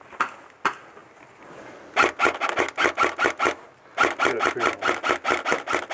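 M4-style airsoft rifle firing: three single shots in the first second, then two long strings of rapid shots at about seven a second, starting about two seconds in.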